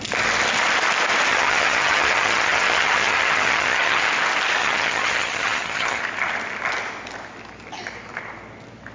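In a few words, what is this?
applause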